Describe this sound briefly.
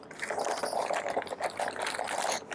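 Thin plastic packaging crinkling and crackling in irregular spurts as a bag is handled and opened, with a few light clicks mixed in.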